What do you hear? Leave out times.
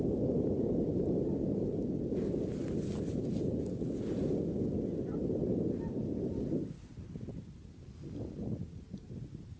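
Wind buffeting the camera microphone in long gusts.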